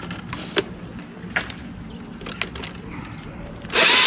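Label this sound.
chainsaw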